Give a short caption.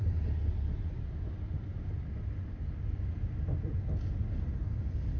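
Car engine and road noise heard from inside the cabin while driving.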